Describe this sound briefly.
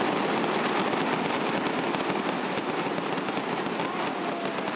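Fireworks going off: fountain fireworks crackling and popping in rapid, dense succession, over the steady noise of a large crowd.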